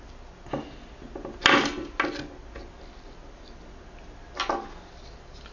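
Plastic clicks and knocks as a washing-machine motor's carbon-brush holder is handled and fitted together, a few separate ones with the loudest, sharpest click a little under one and a half seconds in and another near the end.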